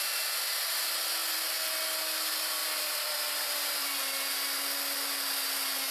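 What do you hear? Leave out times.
A shop vacuum runs steadily.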